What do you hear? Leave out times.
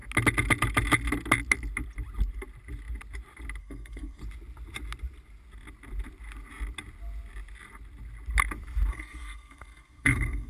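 Water rushing past the bow of a sailboat sailing hard, with wind buffeting the microphone.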